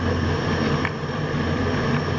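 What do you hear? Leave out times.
Jet fighter in flight heard from inside the cockpit: a steady rush of engine and airflow noise with a constant high whine.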